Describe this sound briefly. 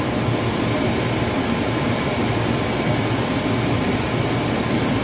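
Liebert DS computer-room air conditioner running: a steady low hum of the compressor and fans with a faint high whine over it.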